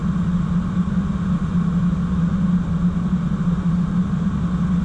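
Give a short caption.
Steady flight-deck noise of an airliner in descent: a constant low hum with a thinner steady tone above it and an even hiss of air.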